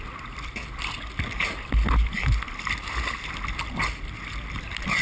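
Rough sea water sloshing and splashing against a camera at the surface, with a heavy slap of water about one and a half seconds in and smaller slaps after.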